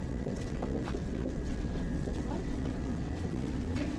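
Supermarket background noise: a steady hum and low rumble with a faint steady high tone, distant voices, and scattered light clicks and knocks.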